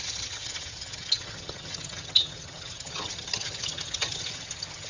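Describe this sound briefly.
Egg sizzling as it fries in hot oil in a wok, a steady hiss, with a few sharp clicks of metal tongs against the pan as the pieces are turned.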